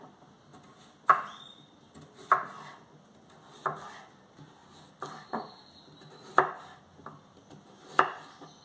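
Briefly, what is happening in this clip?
Kitchen knife chopping carrots on a wooden cutting board.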